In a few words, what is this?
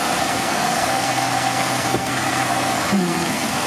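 car engine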